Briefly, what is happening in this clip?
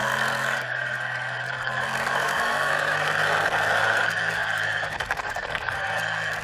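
Motorcycle engine heard on board at speed, its revs rising and falling as the rider accelerates, brakes and shifts gears.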